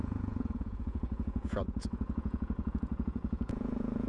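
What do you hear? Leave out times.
Supermoto motorcycle engine heard while riding.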